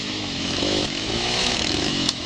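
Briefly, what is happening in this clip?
2011 KTM 450SX single-cylinder four-stroke motocross engine being ridden hard over a dirt track. It revs up and drops back again and again, heard close from a camera mounted on board.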